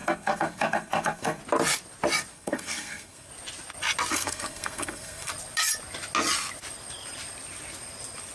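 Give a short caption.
Cleaver chopping red chili peppers on a thick wooden chopping block: a few light taps.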